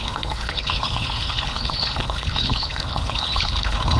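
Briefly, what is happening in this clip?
Water splashing and gurgling along the hull of a canoe under way, with many small splashes.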